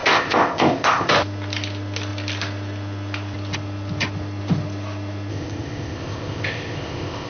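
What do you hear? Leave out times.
Knife chopping vegetables on a plastic chopping mat.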